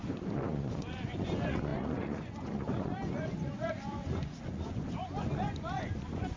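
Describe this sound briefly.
Wind buffeting the camera microphone in a loud, steady rumble.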